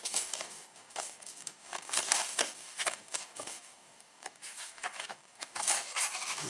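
Pages of a tabbed paper folder being flipped and handled: irregular rustling with sharp paper crackles and snaps.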